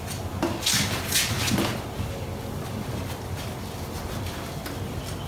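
Handling noises from a baby bassinet being taken apart: a few short rustles and knocks of fabric and plastic about a half to one and a half seconds in, then quieter fiddling.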